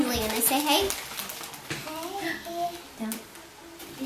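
Speech only: a young child's voice talking indistinctly in two short stretches.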